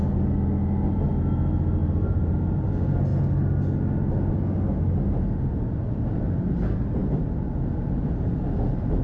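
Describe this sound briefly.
Inside a KiHa E130 diesel railcar running along the line.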